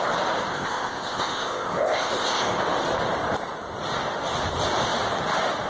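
Volcanic steam venting from cracks in the ground: a steady rushing hiss that swells and eases.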